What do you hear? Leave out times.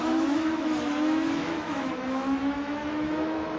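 Two Legend race cars launching together off the drag strip start line, their engines revving hard and rising in pitch at the launch.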